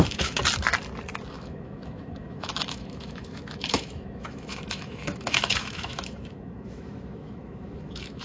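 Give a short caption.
A cat playing with a feather toy on a wooden floor: scattered bursts of scuffing, scratching and rustling as it bats, grabs and rolls with the toy.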